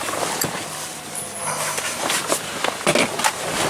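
Soft rustling and handling noise as a person settles into a vehicle's front seat, with a quick run of sharp clicks about three seconds in.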